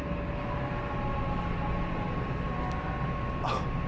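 Steady supermarket background hum with a faint steady tone running through it. About three and a half seconds in comes one short, sharp sudden sound.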